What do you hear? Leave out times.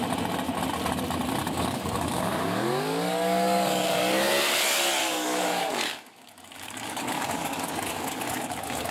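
Altered-class drag car's engine running loud at the starting line.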